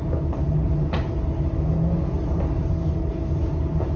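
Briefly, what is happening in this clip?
A steady low room hum and rumble.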